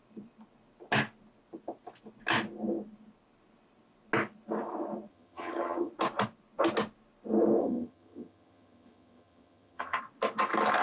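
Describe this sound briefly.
Small magnetic balls clicking and clattering as they are handled, snapped together and reshaped by hand. The sound comes as single sharp clicks and quick runs of clicks, with fully silent gaps between them.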